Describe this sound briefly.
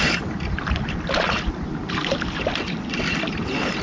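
Old Daiwa 2500 spinning reel being cranked to reel in a hooked fish, its gears whirring and clicking faintly, with small water splashes as the fish nears the surface.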